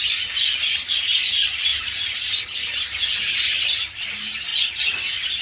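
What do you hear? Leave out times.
Many budgerigars chattering and warbling together in a continuous dense chirping.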